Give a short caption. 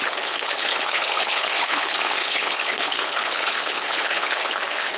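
Goat curry in a metal pot sizzling and simmering on the stove: a steady, dense crackle and hiss.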